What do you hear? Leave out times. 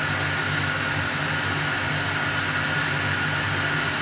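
Steady low hum and hiss with a faint high whine, unchanging throughout.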